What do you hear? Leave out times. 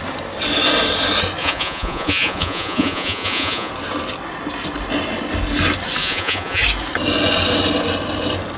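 Snap-off utility knife cutting through printed card along a metal ruler on a cutting mat.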